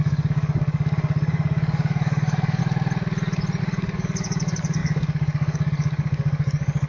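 Motorcycle engine running steadily at low speed, an even low pulsing throughout. A brief high trill sounds about four and a half seconds in.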